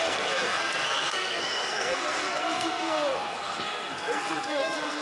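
Large arena crowd making a steady din, with scattered shouted voices rising out of it and a couple of sharp knocks early on.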